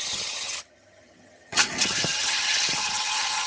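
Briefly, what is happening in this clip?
Workshop power-tool noise in short stretches that cut off abruptly, with near-silent gaps between them.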